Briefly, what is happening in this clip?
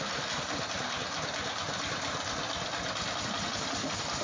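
Single-cylinder diesel engine of a homemade farm truck running steadily with a fast, even knocking beat.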